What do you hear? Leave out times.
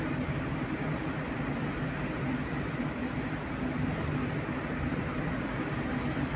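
Steady engine and tyre noise heard from inside a vehicle's cabin while driving through a road tunnel.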